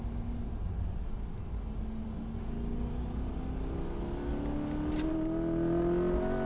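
Chevrolet Corvette C8 Stingray's mid-mounted 6.2-litre V8 pulling hard under acceleration, its note climbing steadily for several seconds, then dropping suddenly at the very end as the dual-clutch gearbox upshifts.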